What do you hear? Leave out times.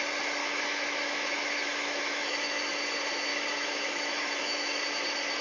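Steady whir of high-speed cooling fans on crypto-mining hardware: a constant hiss with a few steady whining tones over it, unchanging throughout.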